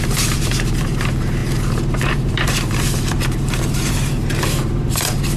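Paper pages of a handmade junk journal being handled and turned by hand: a few soft paper rustles, the clearest about two and a half and five seconds in, over a steady low hum.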